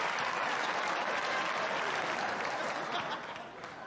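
Theatre audience applauding, a dense patter of many hands clapping that fades away over the last second.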